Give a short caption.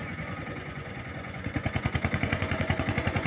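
Eicher 241 tractor's single-cylinder diesel engine running with rapid, even exhaust beats.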